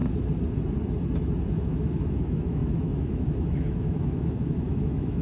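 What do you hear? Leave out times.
Steady in-flight cabin drone of an Airbus A321 heard from a window seat beside its CFM56 turbofan engine: a dense low rumble with a steady hum under it.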